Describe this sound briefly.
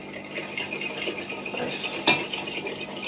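A spoon clinking, tapping and scraping against a bowl and a plastic measuring jug as sugar is measured out.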